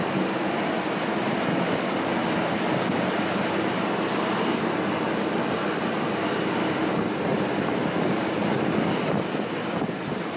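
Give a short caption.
Golf cart running along a paved street: a steady rumble of drive and tyres, with a few small knocks.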